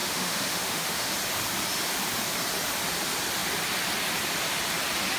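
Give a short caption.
Steady rush of a forest stream cascading in small falls over mossy boulders.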